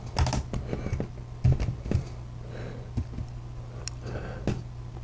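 Computer keyboard keys pressed a few times, scattered faint clicks as function keys are tried, over a faint steady low hum.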